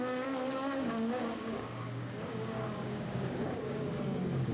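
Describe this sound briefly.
Race car engines revving hard through a cone slalom.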